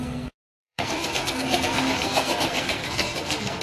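Large prize wheel spinning, its pointer clicking rapidly and evenly over the pegs. The sound drops out for half a second at a cut, about half a second in, before the ticking starts.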